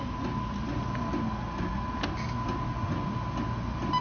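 Walmart photo kiosk printer printing pictures: a steady machine sound with a constant high-pitched tone, and a short blip near the start and again near the end.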